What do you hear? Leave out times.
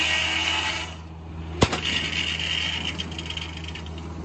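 Foley Belsaw circular sawmill blade ripping through a large pine log, a high ringing whine in the cut over the steady drone of the engine driving the mill.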